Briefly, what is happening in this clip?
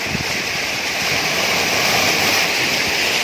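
Sea surf washing against the boulders of a rock seawall, slowly swelling and easing, with wind buffeting the microphone.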